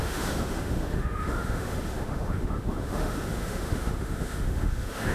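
Baltic Sea waves washing onto a sandy beach, with wind rumbling on the microphone.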